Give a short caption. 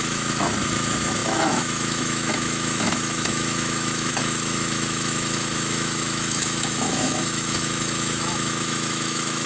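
Small gasoline engine of a hydraulic rescue-tool power unit running steadily, with a few sharp metal clanks.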